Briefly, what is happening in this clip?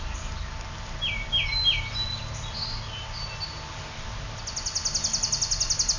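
Wild songbirds singing over a low, steady background rumble.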